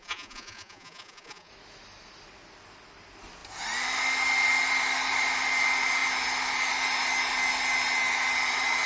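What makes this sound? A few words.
heat gun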